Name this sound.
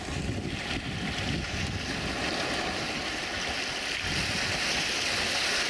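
waves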